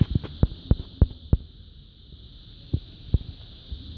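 Handling noise as the metal CD mechanism is held and moved: a quick run of about six light clicks in the first second and a half, then three single clicks, over a steady faint hum.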